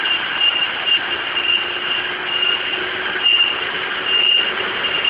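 Insects trilling steadily at one high pitch in a forest chorus, swelling louder now and then, loudest twice in the second half, over a faint even rush of the rocky river.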